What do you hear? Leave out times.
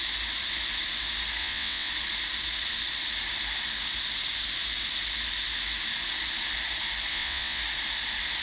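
Steady rush of airflow and low rumble in the cockpit of an MDM-1 Fox glider flying on aerotow, holding an even level throughout.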